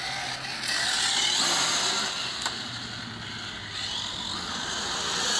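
Radio-controlled touring car running on asphalt, the whirr of its motor and tyres swelling twice and loudest near the end as it comes close. One sharp click about two and a half seconds in.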